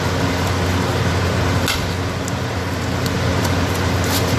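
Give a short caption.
A blade slitting the plastic packing tape on a cardboard parcel, giving a few scattered small clicks and crackles.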